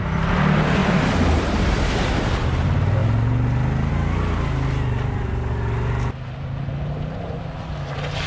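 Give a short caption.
Can-Am UTV engine revving up and down as it drives through a creek, with several surges of water splashing and spraying off the tyres.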